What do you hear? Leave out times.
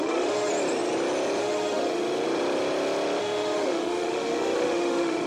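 Simulated engine sound from an Associated ESS-One sound unit aboard a Tamiya Lunch Box RC truck.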